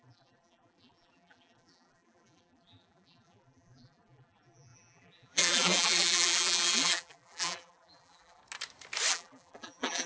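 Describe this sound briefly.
Power drill boring holes through a wooden drawer front.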